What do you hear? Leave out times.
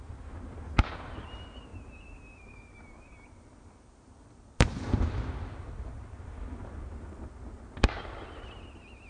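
Aerial fireworks shells.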